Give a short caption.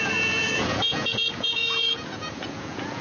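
A procession of motorcycles riding slowly past, their engines running.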